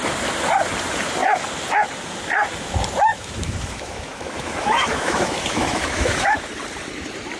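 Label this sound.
dog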